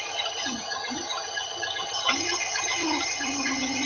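Small electric motors of a Huina 1593 RC excavator whining as the boom, arm and turntable move, the pitch rising and falling with each short movement and held steady for about a second near the end, over a steady background hiss.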